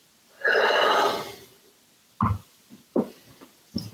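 A person shifting and reaching toward the recording device: a short breathy rustle about half a second in, two soft knocks, then louder handling noise starting at the very end.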